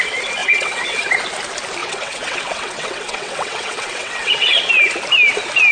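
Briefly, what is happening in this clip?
Small birds calling in bursts of quick repeated chirps, one a run of about ten fast downward-sweeping notes, over a steady rush of water pouring from a culvert into a channel.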